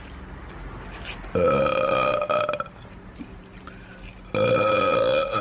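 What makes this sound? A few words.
burp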